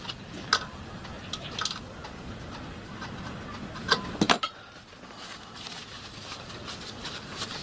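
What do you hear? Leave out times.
Hand-operated boiler test pump being worked, with a dense run of metallic clicking and rattling from its handle and valves. Before that there are scattered small metallic clicks as pipe fittings are handled.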